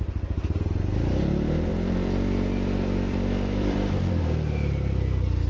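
Yamaha Aerox scooter's single-cylinder engine revved from idle: it rises about half a second in, holds for a few seconds, then falls back toward idle near the end. The CVT, fitted with new torque drive, crankcase and primary drive bearings, no longer makes the earlier helicopter-like noise.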